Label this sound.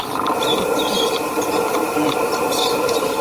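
forest ambience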